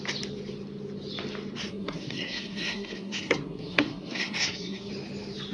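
Soft rustling and a few light ticks of 4 mm macramé cord being pulled and knotted by hand, with hands brushing the woven straw mat beneath, over a faint steady low hum.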